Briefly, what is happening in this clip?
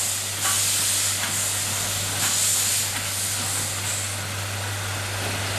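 Stephenson-built 0-6-0 steam locomotive working slowly while shunting.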